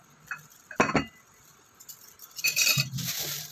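Spoons and dishes clinking: a few light clinks, the loudest about a second in, then a longer rustling noise near the end.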